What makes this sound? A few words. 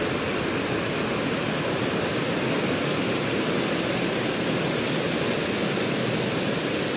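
rain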